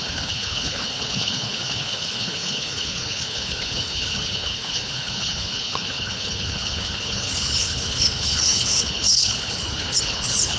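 Steady, shrill drone of insects, with a run of short, high squeaks about seven to ten seconds in.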